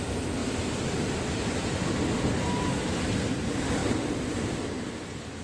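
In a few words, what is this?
ocean waves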